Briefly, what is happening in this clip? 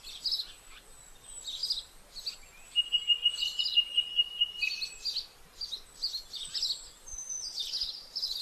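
Songbirds singing: a steady stream of short, high chirps and whistles.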